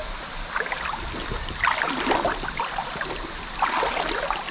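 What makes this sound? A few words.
wading footsteps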